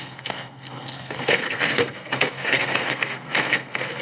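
Corrugated paper rustling and crackling as a paper hat brim with folded tabs is worked into the hat by hand, with two sharper crackles about halfway through.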